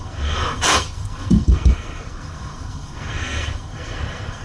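Slow breathing close to the microphone, swelling and fading every few seconds. About a second in there is a short, sharp hiss, and right after it three quick, dull, low thumps.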